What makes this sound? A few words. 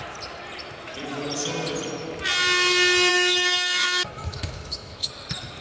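buzzer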